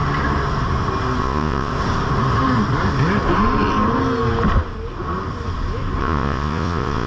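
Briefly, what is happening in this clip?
Jet ski engine running at speed over a steady rush of water, its pitch rising and falling several times as the throttle and load change.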